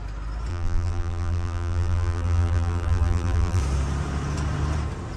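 Truck engine running under way with road noise, a steady low rumble that grows louder about half a second in.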